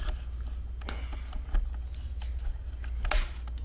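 Plastic Lego pieces clicking and knocking as hands work the walker model, with one sharp, loud click near the end, over a steady low rumble.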